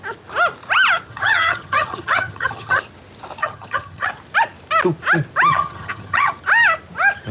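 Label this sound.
puppy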